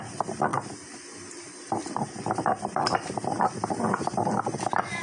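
Stone pestle of an aattukal (Tamil stone wet grinder) turned by hand in its stone bowl, crushing dried red chillies: irregular scraping and knocking of stone on stone, quieter for a second or so early in the grinding.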